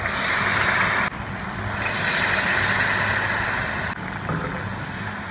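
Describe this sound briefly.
Batter-coated dates deep-frying in hot oil in a kadai, the oil sizzling and bubbling.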